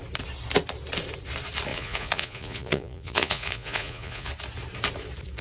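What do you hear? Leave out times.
Fresh white gym chalk blocks crushed and crumbled between the fingers: a dense, irregular crunching and crackling full of sharp little snaps as chunks break and powder sifts down.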